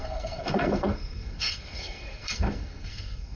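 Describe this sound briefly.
Metal clinks and knocks as a metal switch panel is handled and clamped in a bench vise.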